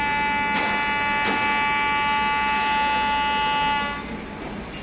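Horn of an approaching diesel locomotive hauling a freight train: one long, steady blast that cuts off about four seconds in. Two short knocks sound under it in the first couple of seconds.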